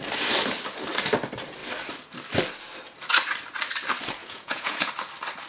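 Plastic packaging rustling and crinkling as the bagged cooler parts are handled, then cardboard packaging being handled, with scattered light taps and knocks.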